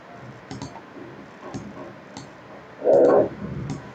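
Computer mouse clicking several times, some clicks in quick pairs. About three seconds in comes a short, louder hum-like sound from a person's voice.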